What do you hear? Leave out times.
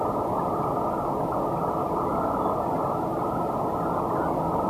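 Steady, muffled low mechanical rumble, like a motor running, unchanging throughout.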